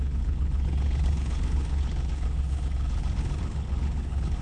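Car running on the road, heard from inside the cabin: a steady low rumble of engine and road noise.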